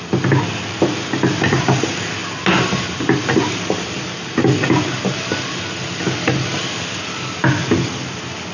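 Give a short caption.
Onion, garlic and tomato sizzling in hot oil in a nonstick frying pan, with a wooden spatula knocking and scraping against the pan as they are stirred.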